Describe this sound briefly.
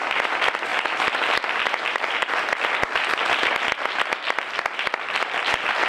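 An audience applauding: many hands clapping at once in a steady spread that holds without letting up.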